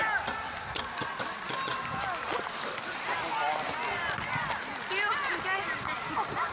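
Scattered voices of players and spectators calling across an open soccer field, with two sharp knocks, one about a second in and one about four seconds in.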